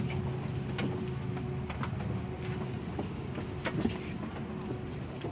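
Steady low hum inside a parked Airbus A330-300 airliner cabin, with a faint steady tone over it and scattered light knocks and clicks as passengers move down the aisle with their bags.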